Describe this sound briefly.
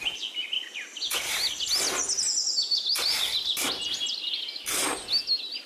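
Birds chirping and singing throughout.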